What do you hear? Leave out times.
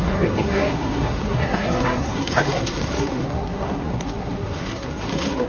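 Steady rumble of idling cars and traffic, with indistinct voices now and then.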